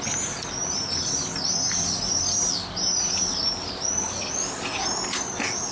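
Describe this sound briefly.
Small birds chirping.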